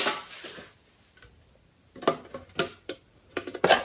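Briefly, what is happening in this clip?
Hard plastic clicking and rattling as a plastic toy coin bank is handled and opened.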